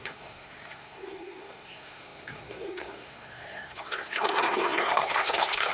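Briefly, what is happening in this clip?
Water being poured over trays of sprouting maize seed in perforated plastic crates, splashing and draining through.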